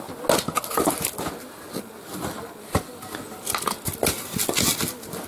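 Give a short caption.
Axe splitting a log on a chopping block.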